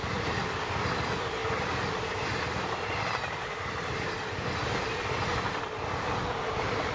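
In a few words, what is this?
passing train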